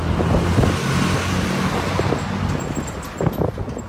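Highway traffic: a vehicle passes close by, its tyre and engine noise swelling and fading, over a low engine hum that dies away about halfway through.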